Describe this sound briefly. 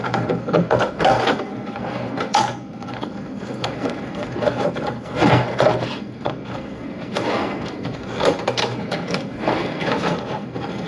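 Stiff plastic downspout sections being handled and fastened together by hand: irregular plastic clicks, knocks and rustles, a few of them sharper and louder.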